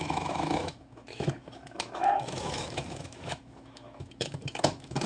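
Box cutter slitting the packing tape on a cardboard box with a rasping cut in the first second, then the cardboard being scraped and handled, with a few sharp knocks near the end as the flaps are worked open.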